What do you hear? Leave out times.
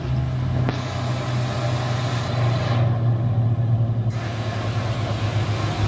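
Diesel engines of heavy cargo trucks running as they drive past close by, one after another, a steady low engine drone that shifts in pitch as each truck goes by.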